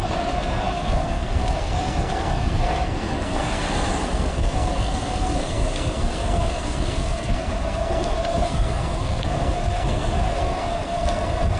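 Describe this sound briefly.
Wind buffeting the camera microphone on a moving road bike, over the rolling noise of its tyres on the trail, with a steady hum.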